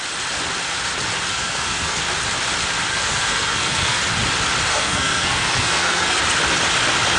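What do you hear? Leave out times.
Beets pouring out of a harvester's tank into a trailer, a dense rattling rush of tumbling roots over the running machinery, growing steadily louder.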